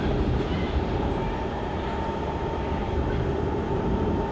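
Cabin of a C151 metro train running along the track: a steady rumble of wheels on rail and running gear, with a thin steady whine above it.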